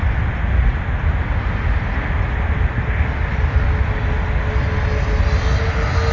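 Twin electric motors and propellers of a Flightline P-38L Lightning 1600mm RC model plane flying at a distance: a steady, faint drone, with a steady tone growing in about five seconds in as the plane comes closer.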